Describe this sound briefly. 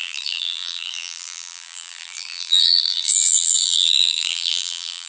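Small songbird singing.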